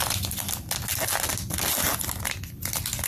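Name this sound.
cello pack wrapper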